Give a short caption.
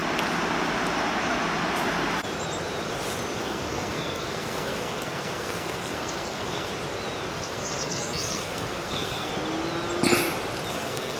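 Outdoor rural ambience.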